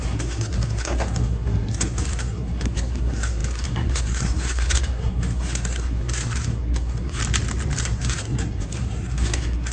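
3x3 speedcubes being turned at speed during a solve: a rapid, uneven patter of small plastic clicks and clacks over a low steady room hum.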